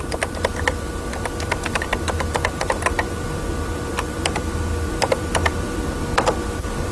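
Computer keyboard keystrokes: a quick, uneven run of clicks as a short command is typed, with one louder pair of clicks near the end, over a faint steady tone.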